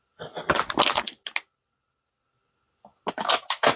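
Clicks and light knocks from the ACMER P2 laser module being handled and turned over in the hands. They come in two short clusters, one from about half a second to one and a half seconds in, the other near the end.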